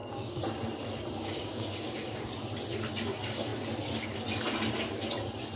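Potol dolma gravy simmering in a kadai on a gas stove, a steady bubbling hiss, while the stuffed pointed gourds are turned in it with a silicone spatula.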